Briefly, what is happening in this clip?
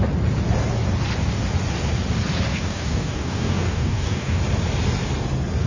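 Freight train passing at close range: a steady low rumble of the cars rolling over the rails.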